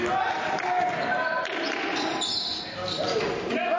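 Basketball game sound in a gym: a ball bouncing on the court, sneakers squeaking in short bursts as players cut, with players' voices mixed in.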